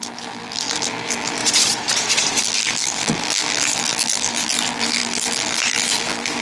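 Folded paper origami model crinkling and rustling as hands fold and handle it, a run of short, crisp crackles that starts about half a second in and is loudest near the end.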